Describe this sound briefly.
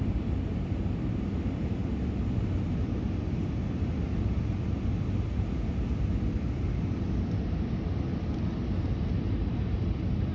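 Steady, deep noise inside an airliner cabin on approach, made by the jet engines and the air rushing past, heard from a window seat beside the engine.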